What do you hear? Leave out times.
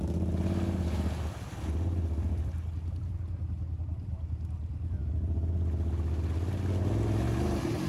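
Side-by-side UTV engine revving hard as the machine churns through a deep mud and water hole.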